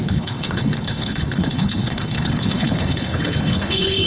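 An ox cart drawn by a pair of bullocks moving along a dirt road: dense, irregular clicking and clattering from the hooves and cart over a steady low engine hum.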